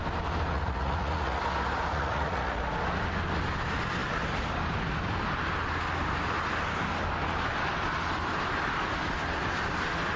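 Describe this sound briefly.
Antonov An-22's four Kuznetsov NK-12 turboprops with contra-rotating four-blade propellers, a loud steady drone with a deep hum.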